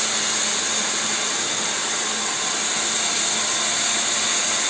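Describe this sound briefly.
Belt-driven circular saw rig running steadily, its motor humming under a loud high hiss, with no cut under way.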